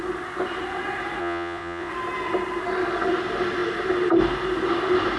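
Ice hockey play heard at the net: skates scraping on the ice over a steady rink hum, with one sharp clack a little before the end.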